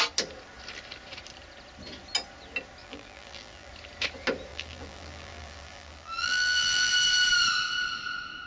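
Diesel locomotive horn cutting off just after the start. Scattered sharp clicks follow over a low rumble. About six seconds in the horn sounds again, a single high note held for about two seconds before fading away.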